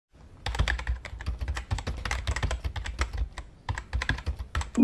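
Fingers typing fast on a laptop keyboard: a quick run of light key clicks, with a brief pause about three-quarters of the way through, then typing again.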